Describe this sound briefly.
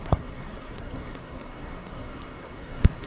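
Steady hiss of rain with scattered sharp snaps and cracks of wood.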